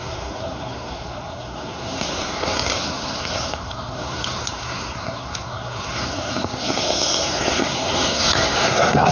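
Soft rustling and a few sharp, isolated clicks of close-up handling as an angler works at his tackle on the bank, over a faint steady hiss of rain. A man's voice comes in right at the end.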